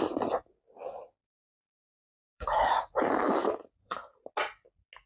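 Close-miked eating by hand, soft amala and egusi soup: wet sucking and smacking as food goes in off the fingers at the start, another wet mouthful about three seconds in, then a few short sharp lip smacks near the end.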